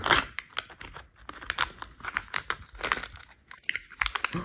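Foil candy wrapper being peeled open and crumpled by hand: a string of irregular crinkles, crackles and short tearing sounds.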